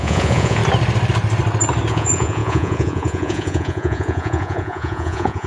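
An engine running steadily with an even pulsing rumble, slowly getting quieter, with a few faint clicks near the end.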